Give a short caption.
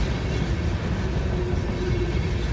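Freight train cars rolling past at speed: a steady rumble of covered hoppers and tank cars, with wheels clattering over the rail joints.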